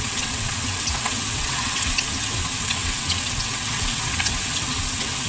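Cubed potatoes and carrots frying in oil in a wok: a steady sizzle with scattered small crackles.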